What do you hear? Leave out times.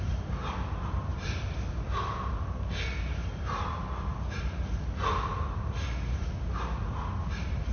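A man's hard, rhythmic breathing under exertion.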